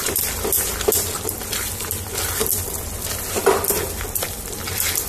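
A silicone spatula stirring thick, sticky apple halwa with cashews in a non-stick pan, making irregular soft clicks and taps a few times a second over a faint low hum.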